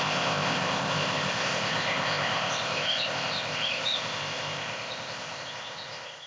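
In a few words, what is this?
tractor engine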